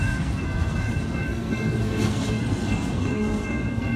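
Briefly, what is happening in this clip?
BNSF double-stack intermodal freight train rolling steadily past at close range: a continuous low rumble with the clatter of wheels over rail joints and the crossing. A grade-crossing bell rings steadily over it.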